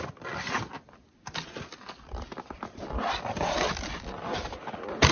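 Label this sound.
tent door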